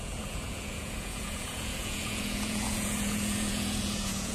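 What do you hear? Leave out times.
Boeing 737-800's CFM56-7B jet engines at takeoff thrust during the takeoff roll.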